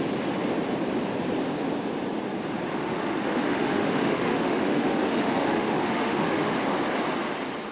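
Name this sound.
ocean surf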